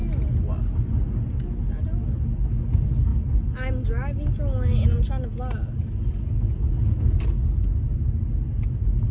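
Steady low rumble of a car driving, heard inside the cabin, with a person's voice briefly in the middle.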